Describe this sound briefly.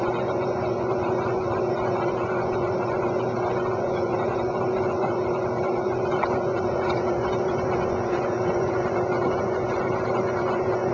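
Steady machine hum: one constant mid-low tone over an even hiss, unchanging in level.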